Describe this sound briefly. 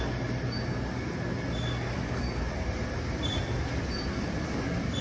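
A commercial dishwashing machine running.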